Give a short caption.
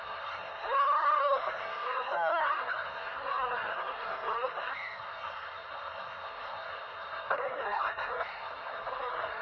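CB radio receiver playing voices through a constant hiss of static, the voices too garbled for the words to come through.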